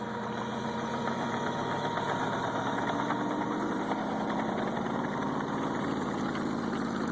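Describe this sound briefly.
Four-track snowcat's engine running steadily under load as the machine ploughs through deep snow, its note rising and falling a little.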